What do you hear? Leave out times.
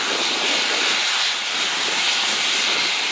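Airbus H145 air-ambulance helicopter in flight after take-off, its turbines and rotor giving a loud, steady whine and rush as it climbs away overhead.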